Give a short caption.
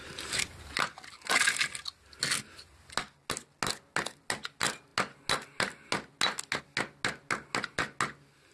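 Hammer striking a steel chisel wedged into a microwave transformer's laminated steel core.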